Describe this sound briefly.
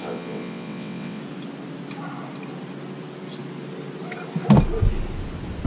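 Small metal carburetor parts and a small wrench clicking and tapping as a Yamaha Grizzly carburetor is handled and reassembled on a workbench.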